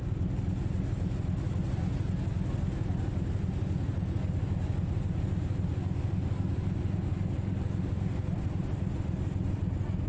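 A ferry's engines running with a steady low rumble, heard from the open deck.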